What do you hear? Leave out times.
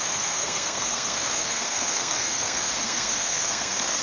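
Small waterfall and stream: a steady rush of falling water.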